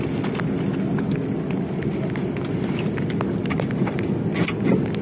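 Small wooden outrigger canoe rocking on the water: a steady low rumble of wind and water with scattered light clicks, and a few louder knocks against the hull a little before four and a half seconds in as the fisherman reaches over the side.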